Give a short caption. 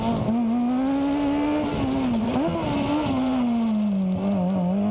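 Formula SAE race car engine at lap speed, heard from the cockpit. Its pitch climbs and falls repeatedly with the throttle through straights and corners, with several sudden dips.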